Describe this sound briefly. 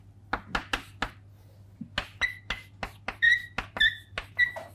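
Chalk writing on a chalkboard: a rapid, irregular series of sharp taps and strokes.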